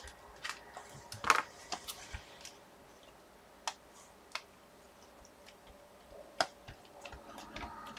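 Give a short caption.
Sparse light clicks and taps of clear stamps and a stamping platform being handled.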